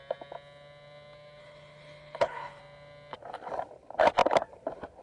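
Airsoft sniper rifle firing a single sharp shot about halfway through, over a steady electrical hum that stops soon after. A run of loud clicks and knocks follows near the end.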